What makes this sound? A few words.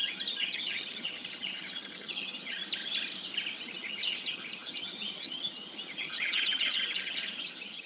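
birds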